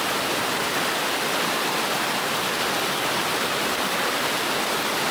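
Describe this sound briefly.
Shallow river rapids rushing over a rocky bed: a steady, unbroken rush of water.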